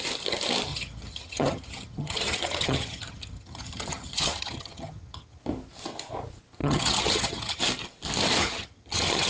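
Plastic packaging crinkling and rustling in irregular bursts as it is pulled open and handled, with a few sharp crackles; the handling gets busier and louder about two-thirds of the way through.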